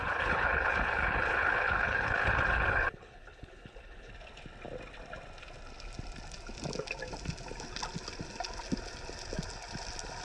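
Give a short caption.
Underwater recording of a boat engine's steady drone carried through the water, changing in tone a couple of times.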